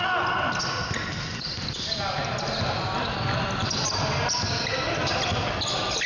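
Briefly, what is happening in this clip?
Basketball game in a large gym: the ball bouncing on a wooden court, with indistinct voices of players calling out, all echoing in the hall.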